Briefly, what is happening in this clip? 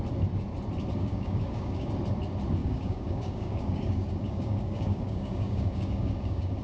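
Class 754 diesel locomotive heard from inside its cab while under way: the V12 diesel engine runs steadily under the clatter and clicks of the wheels on the track.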